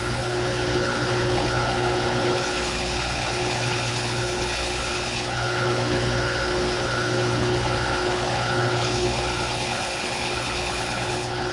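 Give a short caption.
Belt sander running on a cast iron part, with several stretches of grinding hiss each time the part is pressed to the belt.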